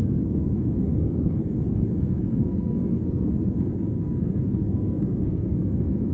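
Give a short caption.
Airbus A320-family airliner's jet engines spooling up to takeoff thrust, heard from inside the cabin.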